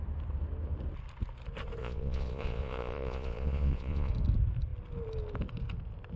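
Xiaomi Mi Electric Scooter 3 climbing a steep hill: its hub motor whines under load from about a second in, over tyre rumble and rattling clicks on rough pavement, with wind on the microphone.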